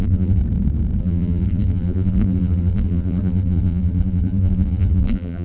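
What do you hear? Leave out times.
Wind buffeting the microphone: a steady low rumble. A few faint clicks sound over it.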